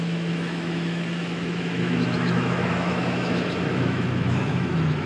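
Steady low machine hum with a few overtones, fading and dropping to a lower pitch about two seconds in.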